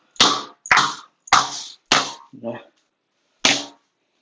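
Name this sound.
hammer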